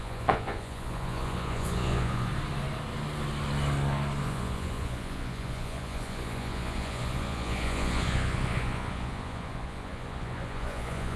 鳳山公有第二零售市場, Fengshan Dist., Kaohsiung City - in traditional market blocks
Walking in traditional market blocks, motorcycle
Kaohsiung City, Taiwan, 30 March 2018, 10:13